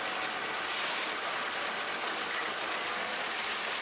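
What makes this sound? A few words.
diesel railcar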